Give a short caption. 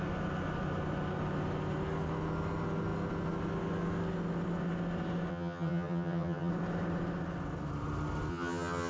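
Snowmobile engine running steadily while riding a snowy trail, its pitch wavering slightly with the throttle.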